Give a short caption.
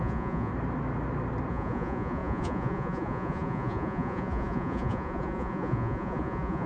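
Airbus A321neo cabin noise heard from a window seat: a steady drone of jet engines and rushing air, with a faint hum of steady tones and the odd small tick from the cabin.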